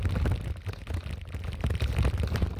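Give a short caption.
Wind buffeting the microphone of a camera on a moving bicycle: a loud low rumble that swells and dips in gusts.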